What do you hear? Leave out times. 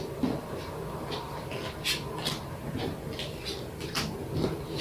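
Playing cards being taken from a pile and set down one by one on a tabletop: a string of light, sharp clicks and snaps at irregular intervals, over a faint low hum.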